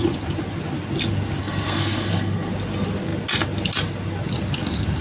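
Someone eating rice and fried fish by hand: faint chewing, with two short sharp clicks about half a second apart roughly two-thirds of the way in.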